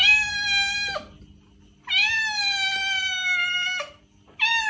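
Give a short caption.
Domestic cat meowing over and over.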